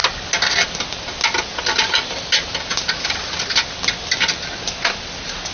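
Thin steel binding wire being pulled tight and wound around the rim of a rusty steel barrel: irregular sharp clicks and scrapes of wire on metal.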